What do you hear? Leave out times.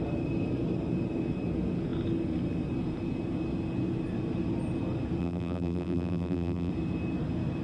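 Steady low hum and rumble with a thin, constant high whine over it, from a parked Airbus A319 and the jet-bridge equipment at the gate.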